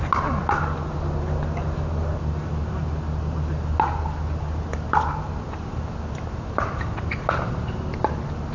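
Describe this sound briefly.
Pickleball rally: sharp, hollow pops of paddles hitting a plastic pickleball and of the ball bouncing on the court, about sixteen in all.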